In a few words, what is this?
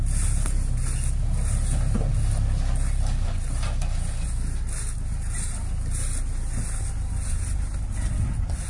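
truck engine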